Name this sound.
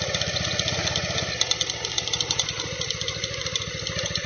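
motorcycle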